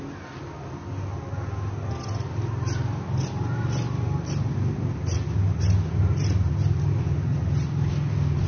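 Fabric scissors cutting cloth along paper pattern pieces, a crisp snip about every half second. A low hum underneath grows louder through the cut.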